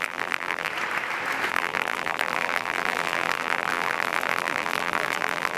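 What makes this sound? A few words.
applause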